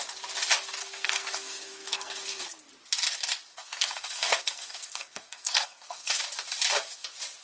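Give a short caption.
Plastic film and bubble wrap crinkling and rustling in quick, irregular handfuls as a packed studio strobe is unwrapped.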